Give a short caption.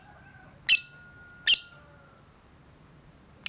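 Fischer's lovebirds calling: a quick run of sharp chirps.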